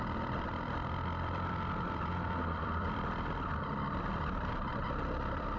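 Briggs & Stratton LO206 single-cylinder four-stroke kart engine running hard and steady on track, heard loud from an onboard camera mounted right by its exhaust silencer.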